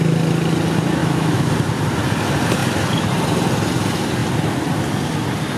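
Motor vehicle engine running with a steady low hum that fades out about one and a half seconds in, leaving steady traffic noise.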